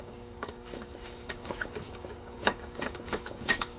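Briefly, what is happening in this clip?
A screwdriver tightens the new screws that join a Zenith 228 carburetor's throttle body to its float bowl. The sound is sharp metal clicks and scrapes, irregular and coming in clusters.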